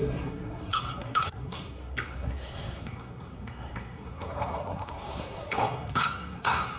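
Metal spoon and fork clinking and scraping on a ceramic plate while scooping up fried rice: a series of sharp clinks, a couple about half a second in and a quicker cluster in the last two seconds.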